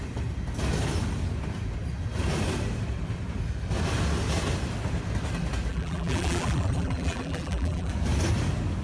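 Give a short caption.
Empty intermodal well cars of a freight train rolling past close by: a steady rumble of steel wheels on rail.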